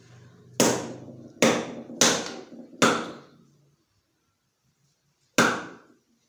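A whole coconut struck hard against a stone floor to crack it open as a puja offering: five sharp knocks, each with a short ring. Four come in quick succession and the last follows after a pause of about two and a half seconds.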